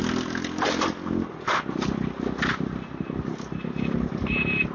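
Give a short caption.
Motorbike ride through city traffic: the bike's engine runs steadily under wind and road noise, with other motorbikes passing.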